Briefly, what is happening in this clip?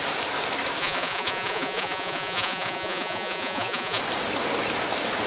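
Heavy rain falling steadily, a continuous hiss dotted with many sharp drop ticks.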